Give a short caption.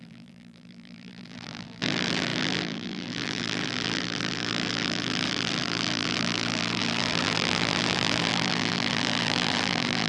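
Supercharged V8 engine of a modified pulling tractor idling.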